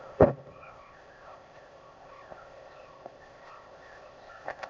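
A steady chorus of distant birds, many short overlapping calls. It is broken by one loud knock about half a second in and two sharp clicks near the end.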